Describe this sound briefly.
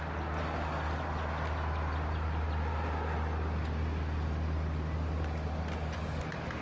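A vehicle engine idling steadily, a low even hum that holds through the whole stretch.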